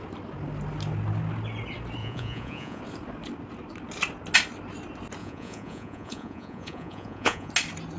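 River snails being sucked out of their shells: two pairs of sharp slurping clicks, one about halfway through and one near the end, with faint bird chirps behind them.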